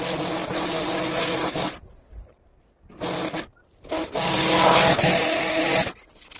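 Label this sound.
hedge trimmer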